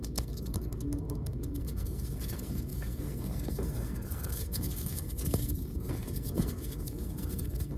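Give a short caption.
ASMR hand sounds: bare hands and fingers rubbing, brushing and pressing together close to the microphone, making many small dry crackles and clicks of skin on skin.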